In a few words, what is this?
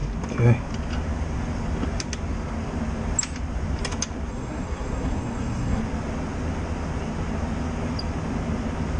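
wrench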